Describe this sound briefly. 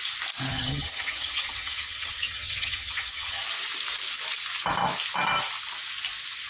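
Sliced onions sizzling in hot olive oil in a frying pan, a steady hiss.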